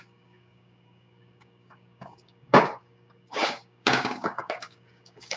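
Plastic shrink-wrap on a sealed box of baseball cards crinkling as the box is handled. The rustles come in short bursts, one loud one about two and a half seconds in, then more and more often.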